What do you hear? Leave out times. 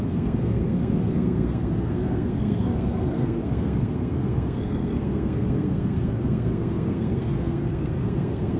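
Steady low outdoor rumble with a faint hum, over which faint short chirps come and go.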